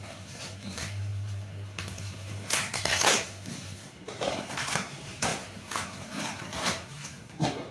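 Black plastic parcel wrapping crinkling and ripping as it is cut and pulled open. The loudest rip comes about two and a half seconds in, followed by a string of shorter rustles and a sharp tear near the end, over a steady low hum.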